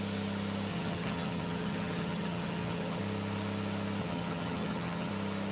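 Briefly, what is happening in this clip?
Diesel engine of a GE 80-ton center-cab switcher locomotive running hard and steadily under load, on only one of its two Cummins diesels after the other failed.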